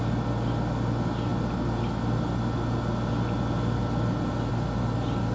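A steady low mechanical hum with an even background hiss, unchanging throughout.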